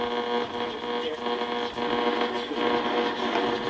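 Eddystone S750 communications receiver's loudspeaker putting out a steady buzzing hum over background hiss, with a few faint crackles, while tuned across the short-wave bands with little signal coming in on a short wire antenna.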